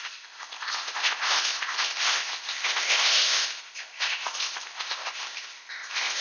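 White packing paper crinkling and rustling in a run of crackly rustles as it is pulled off a shipped plant. It is loudest about halfway through.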